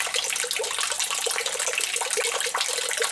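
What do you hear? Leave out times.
Kelkay Sitting Frog Sand Spitter fountain running: a thin stream of water spouting from the frog's mouth and splashing steadily into the water below.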